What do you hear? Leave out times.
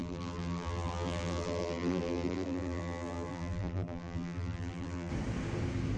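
Motorbike engine running while riding.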